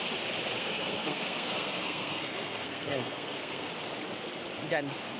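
Fast-flowing creek rushing steadily over rocks, its current strong.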